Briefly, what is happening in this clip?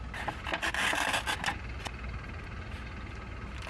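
Crinkling and tearing of plastic and foil packaging from an instant cup-noodle.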